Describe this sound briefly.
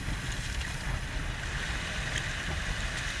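River water rushing and sloshing around a raft on the Rio Grande, with wind buffeting the microphone in an uneven low rumble.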